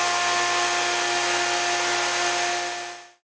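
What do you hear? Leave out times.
Table-mounted router spinning a wing slot cutter bit at a steady speed, a steady whine.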